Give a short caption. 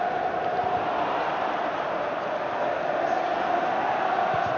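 Football stadium crowd: a steady din of fans singing and chanting, with one sustained note running through it.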